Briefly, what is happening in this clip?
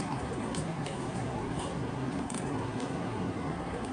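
Soft, wet clicks and squishes of someone eating cooked rice by hand: fingers pressing the sticky rice, lips and mouth working on it, over a steady background hiss.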